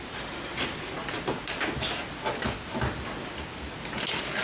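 Washi tape being peeled off the edges of watercolor paper: faint, scattered ticks and light crackles, with a denser soft rasp near the end.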